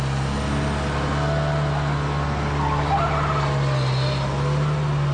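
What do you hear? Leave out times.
Bobcat 642B skid-steer loader's engine running steadily under load, heard from the cab, its pitch shifting slightly as it works.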